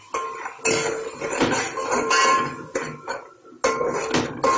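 A metal fork knocking and scraping against the sides and bottom of a stainless steel pot as a wet masala is stirred, many irregular clanks with the pot ringing briefly after them.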